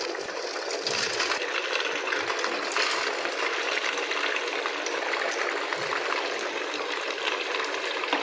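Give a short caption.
Minced-meat and potato kebabs shallow-frying in ghee in a frying pan: a steady sizzle with small crackles.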